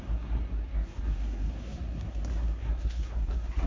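Steady low rumble of a motorised car turntable rotating a car, with a few faint knocks from the handheld camera.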